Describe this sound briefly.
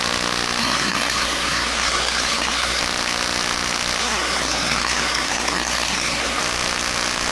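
Electric motor and propeller of a radio-controlled plane running steadily in flight, a constant drone of several steady tones under a hiss.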